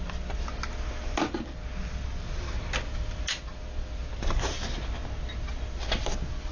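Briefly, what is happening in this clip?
A few sharp clicks and knocks of small craft items being handled on a table, with brief rustles in between.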